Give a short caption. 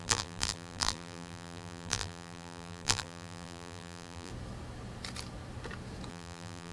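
Keys pressed one at a time in short, sharp clicks, in irregular clusters with pauses between, as numbers are keyed in to work out a calculation. A faint low hum runs underneath.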